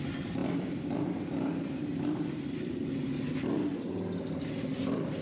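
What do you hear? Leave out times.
Engines of American show cars running at low speed as they drive out, a loud, steady, deep engine sound.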